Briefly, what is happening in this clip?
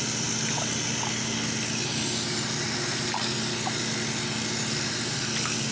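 Tap water running into a sink of soapy water.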